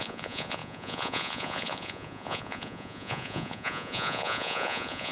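Thin translucent wrapping around phone accessories crinkling as it is handled and unfolded, in scattered crackles that grow denser over the last second or two.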